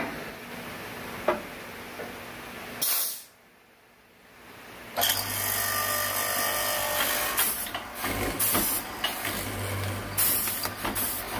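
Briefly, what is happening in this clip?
A few light knocks of hardwood pieces on a metal saw table come first. After a short break, a pneumatically clamped woodworking machine cuts, with repeated hisses of air from its clamp cylinder.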